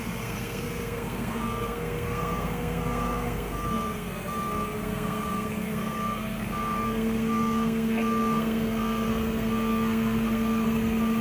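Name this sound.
crane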